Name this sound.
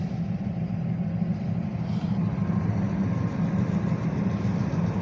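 engine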